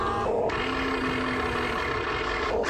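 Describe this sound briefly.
Huina RC excavator's electric motors and gearboxes whining as the boom, arm and bucket move, in several steady tones that start, stop and shift in pitch as each function is worked.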